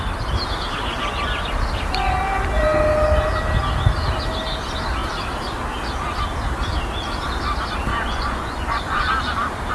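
Brief horn tones from a distant NS Koploper electric train about two and a half seconds in, over a low rumble. Small birds chirp throughout and waterfowl call near the end.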